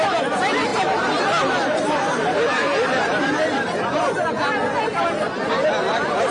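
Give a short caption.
Dense crowd chatter: many voices talking and calling out at once close around, with no single voice standing out.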